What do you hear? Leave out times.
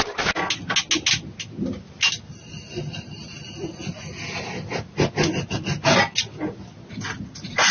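A drywall knife scraping joint compound along a ceiling edge and against the mud pan.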